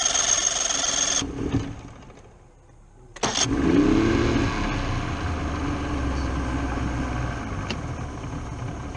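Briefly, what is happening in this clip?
Mercury 90 two-stroke outboard being cranked by its electric starter in three short tries that don't catch.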